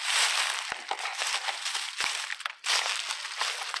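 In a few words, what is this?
footsteps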